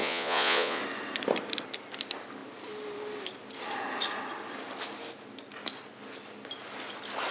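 Handcuffs being unlocked with a key and taken off the wrists: a string of small metallic clicks and jingles.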